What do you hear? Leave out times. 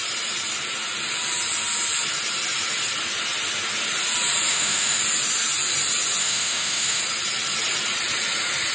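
Angle grinder running with its wheel pressed against a metal rod that spins in a drill press chuck, the drill press serving as a makeshift lathe.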